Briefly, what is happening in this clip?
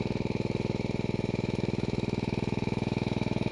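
Small engine running steadily, most likely a pump engine drawing water out of the pond through its hose.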